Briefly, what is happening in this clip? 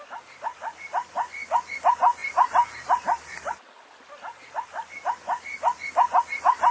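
Zebra call.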